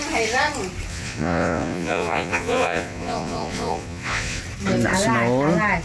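Women talking, with a few light clinks of a metal spoon scooping soaked sticky rice from an aluminium basin.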